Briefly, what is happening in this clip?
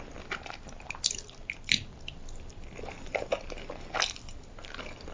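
Close-miked ASMR eating sounds: a person chewing soft, saucy pasta such as lasagna and creamy spaghetti. The chewing comes with many small wet clicks and smacks, scattered irregularly.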